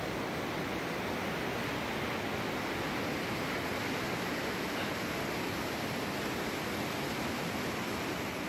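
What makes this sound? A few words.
river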